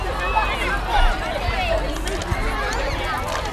Bristol, City of Bristol, UK - Last Day Of School Term.
Children in park after the last day of the summer term. Recorded on Marantz 660 with two Rode condeser mics.